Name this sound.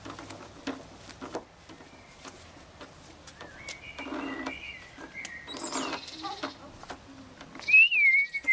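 whistle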